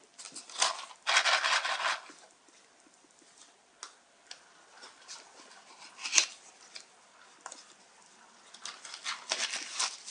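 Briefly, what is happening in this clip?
Unboxing handling noises: paper and cardboard rustling and sliding.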